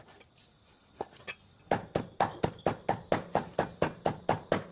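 A knife chopping raw pork into coarse mince for meatballs. After a couple of light taps, steady chopping starts about two seconds in, at about four strokes a second.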